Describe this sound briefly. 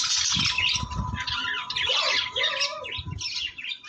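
A flock of budgerigars chattering and squawking in rapid, overlapping high-pitched calls.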